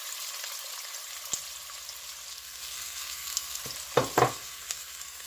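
Chopped onion frying in hot oil in an aluminium dekchi, a steady sizzle. A few short knocks come about three and a half seconds in.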